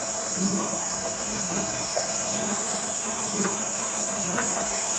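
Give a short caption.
Horizontal milling machine with a thin disc cutter slotting a steel rectangular tube.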